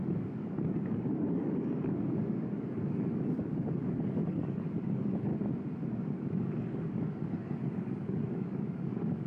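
Wind buffeting the microphone: a steady, loud low rumbling noise with no separate bangs.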